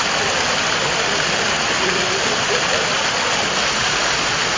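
Outdoor fountain splashing: a steady rush of falling water.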